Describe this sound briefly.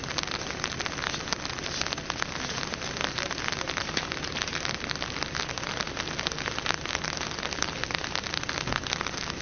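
Steady, dense crackling hiss made up of many fine ticks, like light rain pattering on a surface, with no voices or other distinct sounds.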